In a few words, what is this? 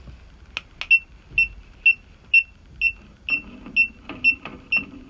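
breaker finder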